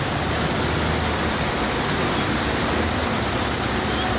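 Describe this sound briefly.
Heavy rain and floodwater rushing across a flooded road, a loud, steady wash of noise.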